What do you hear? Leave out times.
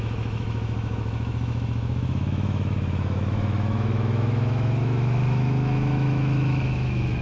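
Moto Guzzi V7 850's air-cooled transverse V-twin running through Mistral Shorts slip-on exhausts under way. Its note rises and falls with the throttle and breaks off briefly a few times.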